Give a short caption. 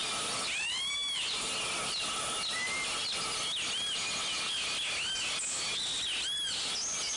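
Great kiskadee (bem-te-vi) singing.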